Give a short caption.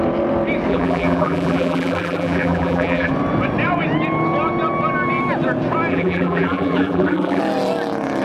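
Street stock race cars circling a dirt oval. Their engines rise and fall in pitch over and over as the cars accelerate and lift, with several cars overlapping.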